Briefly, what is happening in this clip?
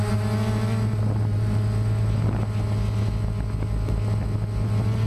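DJI Phantom quadcopter's motors and propellers running in a low hover, heard close from the camera on the drone itself: a loud, steady drone with a low hum and a stack of overtones, its pitch wavering slightly now and then.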